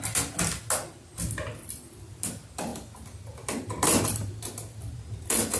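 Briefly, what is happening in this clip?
Irregular sharp clicks and light clatter of hands and a hand tool working stiff electrical wires into a plastic electrical box, pushing and bending the ground wire into place.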